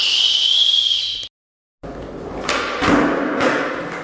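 One long blast on a plastic whistle, cutting off about one and a half seconds in. After a short silence, skateboard wheels rolling over a concrete floor, with several sharp knocks.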